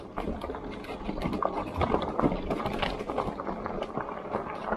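Lectric XP folding e-bike rolling over a rough, rocky trail surface: the tyres crunch and the bike knocks in a dense, irregular run of clicks and bumps.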